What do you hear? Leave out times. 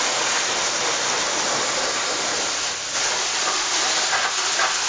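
High-pressure car wash spray wand blasting water over an engine bay.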